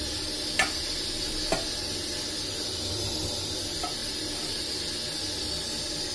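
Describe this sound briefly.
Steady hiss from cooking oil heating in a frying pan on the stove, with a few light knocks of a pan or utensil.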